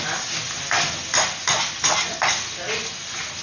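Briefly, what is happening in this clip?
Noodles stir-frying in a wok over a gas burner.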